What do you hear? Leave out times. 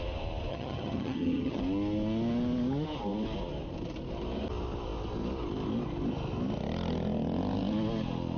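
Yamaha YZ250 two-stroke motocross bike's engine, heard close up from on board while being ridden. Its revs climb and drop again and again as the rider accelerates, shifts and backs off through the corners.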